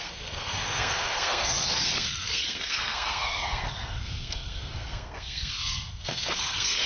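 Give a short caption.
Arrma Fireteam 1/7-scale electric RC truck making high-speed runs on asphalt: its motor whine and tyre noise swell and fade several times as it speeds past, over heavy wind rumble on the microphone.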